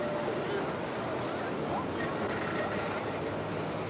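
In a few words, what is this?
street ambience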